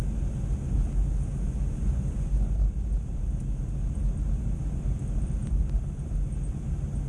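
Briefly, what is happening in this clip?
Steady low rumble of a car driving, heard from inside its cabin: engine and road noise with no distinct events.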